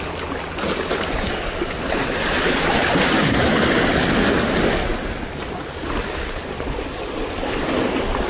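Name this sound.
waves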